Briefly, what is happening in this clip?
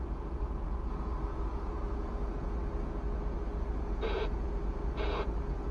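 Indistinct talk, like a car radio, playing inside a stationary car's cabin and cutting in and out abruptly, over a steady low rumble.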